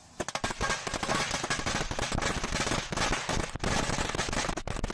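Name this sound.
fireworks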